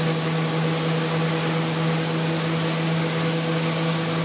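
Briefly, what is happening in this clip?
Motorboat engine running steadily at speed, under the load of towing an inflatable tube, heard from aboard. Its steady hum is laid over the rush of the wake and spray behind the boat.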